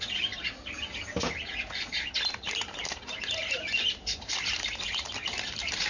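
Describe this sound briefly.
Plastic candy wrappers crinkling and rustling as they are handled and opened, with a couple of sharp clicks.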